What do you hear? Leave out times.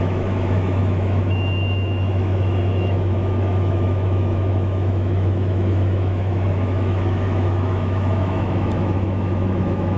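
Steady drone of a small propeller aircraft's engine and propeller, heard from inside the cockpit on approach to landing. A faint high tone comes and goes over it.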